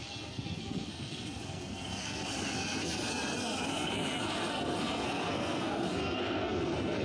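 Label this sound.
aircraft engine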